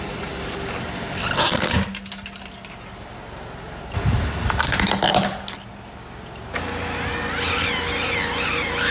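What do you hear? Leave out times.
Car tyre rolling over and crushing hard plastic toys: several sudden loud cracks and crunches over the steady hum of the idling car.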